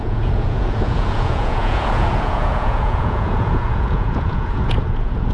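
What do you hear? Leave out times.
Wind buffeting a GoPro microphone while cycling, a steady low rumble.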